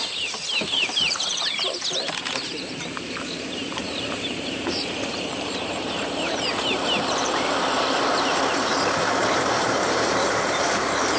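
Birds chirping repeatedly in short, falling notes over a steady high insect buzz. From about halfway a steady rushing noise builds up underneath.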